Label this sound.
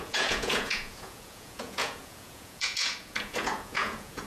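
bolts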